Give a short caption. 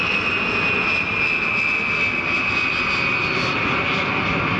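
Boeing KC-135E Stratotanker's four Pratt & Whitney TF33 turbofans on landing approach with gear down.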